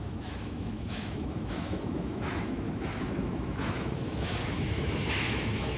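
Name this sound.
steam locomotive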